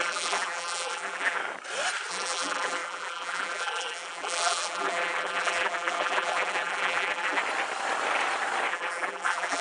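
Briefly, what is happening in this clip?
Sur-Ron Light Bee electric dirt bike with a KO Moto Factory Spec motor and controller being ridden hard off-road. The electric motor's whine rises and falls in pitch again and again with the throttle and speed, over a steady rushing noise.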